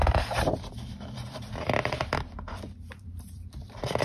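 Sheets of patterned scrapbook paper sliding against each other and rustling as they are handled and leafed through, in bursts just after the start and about two seconds in.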